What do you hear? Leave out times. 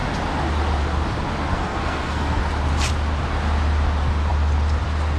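Road traffic with a steady low rumble.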